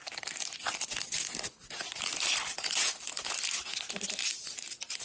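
Crinkling and tearing of plastic wrappers as tiny toy pieces are unwrapped from their packaging, an irregular crackle that is loudest about three seconds in.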